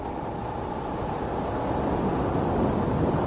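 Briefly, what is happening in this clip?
Go-kart engine running at speed on track, its pitch rising and falling as the throttle comes on and off through the corners, under a heavy rush of wind and road noise with several louder surges.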